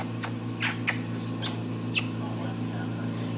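A child makes a few short, high squeaks and whimpers in the first half, over a steady low mechanical hum.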